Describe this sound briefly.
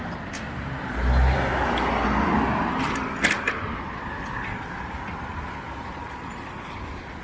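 Road traffic: cars passing, their tyre and engine noise swelling and fading.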